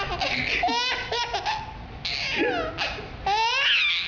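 A baby laughing hard in several high-pitched fits, each a quick string of laugh pulses.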